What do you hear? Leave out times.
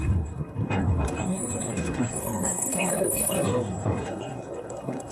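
Tram standing at a stop, heard from the driver's cab.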